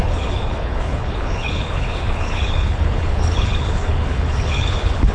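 Birds chirping, short high notes repeating about once a second, over a steady low rumble. Two thumps a little before the end are the loudest sounds.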